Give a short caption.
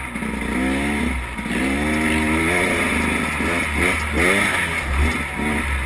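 Dirt bike engine revving up and down over and over as the throttle is worked along a trail.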